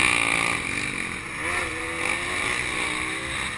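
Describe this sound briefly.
Honda CRM250 single-cylinder two-stroke dirt bike engine on the move, its revs rising and falling as it rides a rough trail.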